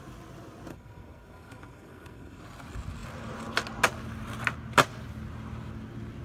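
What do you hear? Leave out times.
Skateboard wheels rolling on a concrete street.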